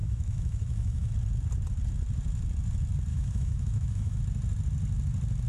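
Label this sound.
motorcycle engine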